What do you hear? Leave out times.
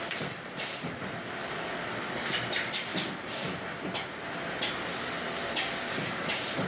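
Woodworking machinery running steadily with a faint whine, over which come frequent irregular knocks, clacks and scrapes of particleboard panels being slid along the machine table and handled.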